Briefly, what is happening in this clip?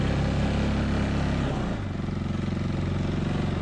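Quad bike (ATV) engine running steadily as it is ridden over snow, heard from on the machine.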